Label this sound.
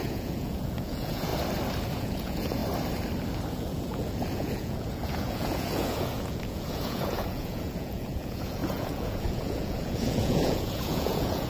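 waves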